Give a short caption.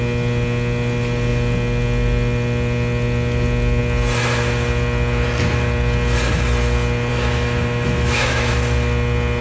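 Steady electrical hum running throughout.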